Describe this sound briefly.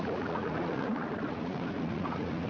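Wind buffeting the microphone and sea rushing on a ship's open deck.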